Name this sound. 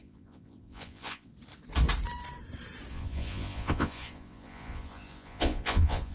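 foil wrapper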